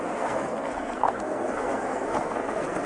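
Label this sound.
water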